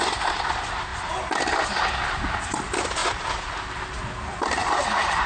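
Tennis rally: a ball struck back and forth by rackets, about four sharp hits with fainter bounces and steps on clay between. The nearer player hits one-handed backhands with a Wilson Blade 102.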